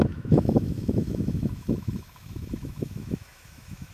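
Wind buffeting the microphone of a handheld camcorder in irregular low rumbling gusts, strongest in the first couple of seconds and easing after that. Under it runs the faint whine of the camera's zoom motor as it zooms in.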